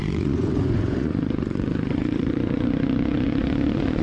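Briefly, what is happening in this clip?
Motorcycle engine running under way.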